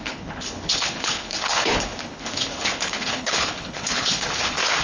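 Snack packet wrappers crinkling and tearing as they are opened by hand, in irregular crackles with a few louder rips.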